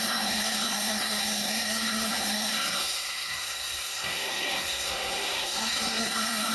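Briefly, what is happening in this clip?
Cordless vacuum cleaner refitted with a 100,000 RPM brushless (BLDC) motor, running on its low speed.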